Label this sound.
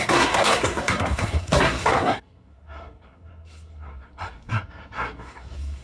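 dog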